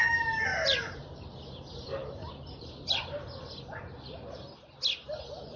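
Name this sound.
rooster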